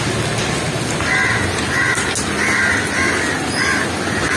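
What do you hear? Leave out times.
Crows cawing in short runs of repeated calls over a steady patter of rain falling on pond water and wet stone.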